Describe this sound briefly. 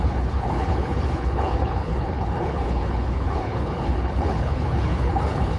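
Running noise of a JR East E233-5000 series electric train heard inside the passenger car at speed: a steady rumble of wheels on rail and the car body.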